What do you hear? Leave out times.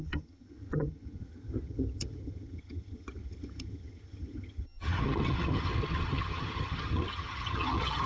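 Muffled underwater sound beside a sunken boat engine.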